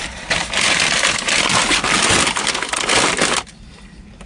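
A paper takeout bag holding tortilla chips, crinkling and rustling as it is handled and tipped. It stops about three seconds in, followed by a few faint clicks.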